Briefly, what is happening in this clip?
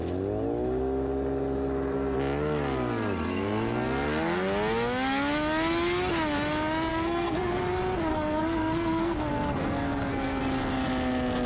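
Motorcycle engine at speed with wind rush.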